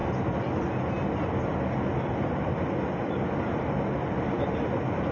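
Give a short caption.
Airliner cabin noise at cruise: a steady, even rush of engine and airflow noise.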